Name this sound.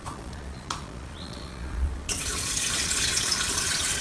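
running water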